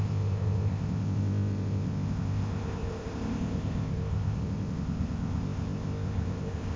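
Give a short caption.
The BAe Jetstream 32's twin Garrett TPE331 turboprop engines and propellers running steadily in flight, heard from inside the cockpit as a loud, deep hum over a hiss of airflow.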